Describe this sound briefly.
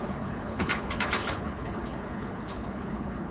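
Unpacking noise from hands working at a doll's boxed outfit and packaging.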